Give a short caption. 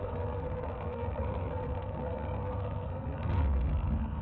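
Motorcycle engine running steadily, picked up by a microphone mounted on the bike.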